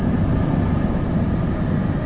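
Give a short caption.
Steady hum and hiss heard inside a parked car's cabin, even throughout with a faint steady tone above it.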